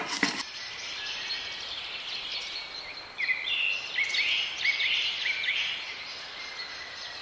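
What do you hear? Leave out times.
Birds chirp faintly in the background throughout.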